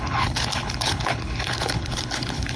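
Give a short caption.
Thin protective wrapping crinkling and rustling in irregular crackles as it is handled and peeled off a small device.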